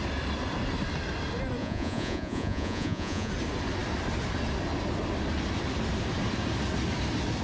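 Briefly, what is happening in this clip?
CSX manifest freight train's tank cars, covered hoppers and gondolas rolling past at track speed: a steady, loud rumble of steel wheels on rail.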